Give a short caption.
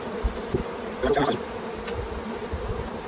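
Honeybees buzzing in a steady hum around an opened honey super, with a few brief knocks scattered through.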